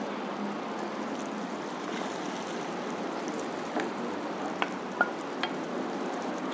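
Butter sizzling in a frying pan over a gas flame, a steady hiss as a wooden spatula stirs it; a noodle-and-egg mixture is poured in, and the spatula clicks sharply against the pan a few times in the second half.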